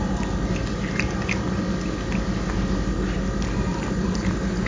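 Cat chewing dry kibble from a bowl: faint, irregular crunches.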